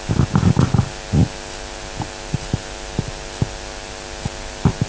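Steady electrical hum from the sound system, with soft thumps and knocks of a handheld microphone being handled: a cluster in the first second and a half, faint ticks about twice a second after that, and a few more near the end.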